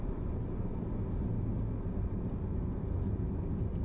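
Cabin noise of an Audi A6 with a 2.8-litre V6 cruising on the road: a steady low rumble of engine and tyres, heard from inside the car.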